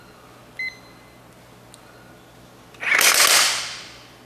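Ingersoll Rand W9691 1-inch cordless impact wrench in its lowest power-control mode (mode 1, aimed at 180 ft-lb), snugging a nut with a brief run of a few sharp hammer blows about three seconds in. Before it, near silence with a faint short beep about a second in.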